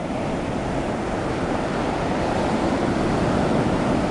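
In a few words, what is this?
ocean surf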